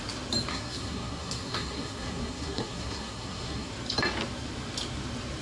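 Spoons and forks clinking and scraping against bowls while eating: a handful of separate short clinks, the loudest about four seconds in.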